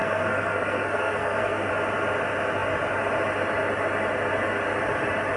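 Handheld craft heat tool running steadily, blowing hot air to dry water-based shimmer paint on vellum.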